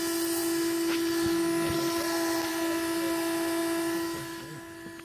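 A steady electric whine over a hiss from the powered-up OFNA GTP2E 1/8 electric RC car, close to the microphone. It eases off about a second before the end and stops shortly after.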